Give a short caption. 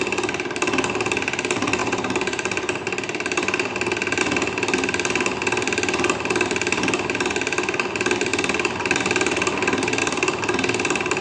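Hand-cranked laboratory centrifuge whirring steadily as its handle is turned and the tube head spins, separating a precipitate.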